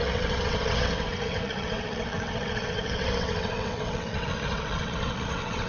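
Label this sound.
bulldozer engine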